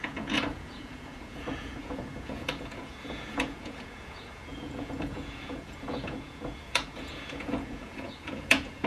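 Scattered small clicks and taps of metal hardware being handled as a bolt is fitted by hand into a gate lock on a steel door frame, the sharpest click about eight and a half seconds in.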